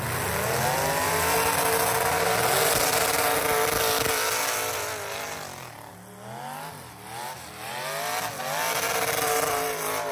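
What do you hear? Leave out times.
Demolition derby cars' V8 engines revving hard, their pitch climbing and falling again and again.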